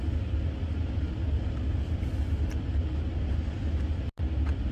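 Steady low rumble with an even background hiss, broken by a brief sudden dropout about four seconds in, with a few faint clicks.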